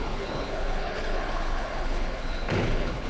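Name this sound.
sigh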